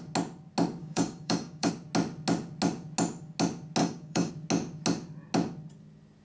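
Hammer driving a metal punch against the locking tab of a BMW E30 front axle nut, flattening the tab so the nut can be undone. The blows are steady and evenly spaced, about three a second, and stop about five and a half seconds in.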